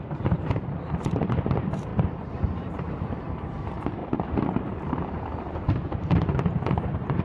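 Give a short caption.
Fireworks display: a continuous barrage of aerial shells bursting, many sharp bangs and crackles in quick succession over a steady rumble.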